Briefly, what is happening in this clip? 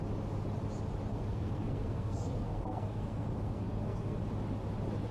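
Steady outdoor rumble and hiss, typical of wind on the camera microphone, over a constant low hum; no distinct event stands out.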